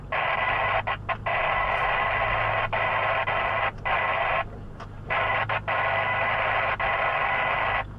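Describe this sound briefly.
Two-way radio hissing with static that cuts in and out abruptly in blocks, over a low steady hum.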